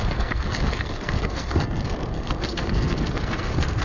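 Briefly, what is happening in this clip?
Recumbent bicycle's tyres rolling over a gravel road, with a steady crunch and many small clicks of loose stones, and wind buffeting the microphone.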